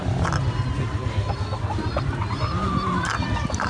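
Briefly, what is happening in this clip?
Chicken clucking in short calls.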